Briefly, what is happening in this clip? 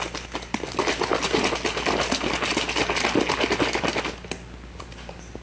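A plastic bottle of thick meal-replacement drink shaken hard by hand, the thin plastic crinkling and clicking in dense bursts.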